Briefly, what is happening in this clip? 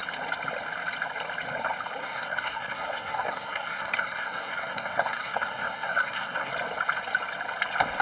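Floodwater sloshing and splashing around vehicles wading through deep water on a flooded road: a steady wash of water with scattered small splashes.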